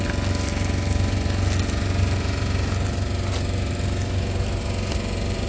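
Steady low mechanical hum with a constant drone, the kind of background machinery hum heard in a supermarket, with a few faint clicks over it.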